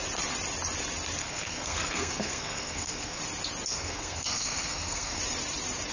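Battered chicken pakora pieces deep-frying in hot oil in a steel kadai: a steady sizzle with scattered pops and crackles.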